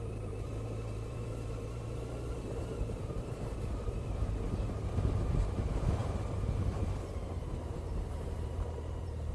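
Motorcycle engine running steadily at low speed, with wind and road noise that swells a little about halfway through.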